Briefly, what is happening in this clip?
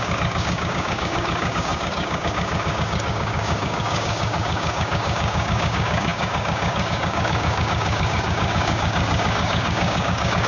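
Tractor engine running steadily close by, with an even firing beat.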